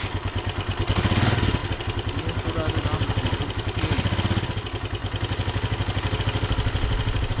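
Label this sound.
motorcycle engine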